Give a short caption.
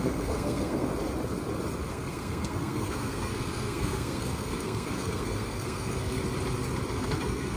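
CLAAS Mega 204 combine harvester running steadily while harvesting dry flint corn: engine and threshing machinery working under load, a constant mechanical hum.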